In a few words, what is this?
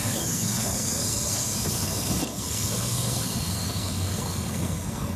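steam locomotive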